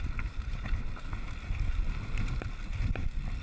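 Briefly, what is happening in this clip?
Mountain bike descending a rough dirt singletrack: wind buffeting the microphone with a constant low rumble, over the rattle of the bike and tyres on dirt and stones, dotted with frequent small clicks and knocks.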